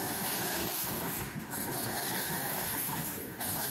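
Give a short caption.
Freight train's covered hoppers and tank cars rolling past close by.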